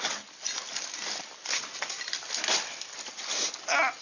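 Footsteps crunching through brambles and debris, with branches rustling and scraping in short irregular bursts. A louder burst comes near the end.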